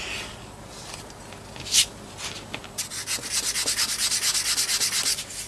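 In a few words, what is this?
leather rubbing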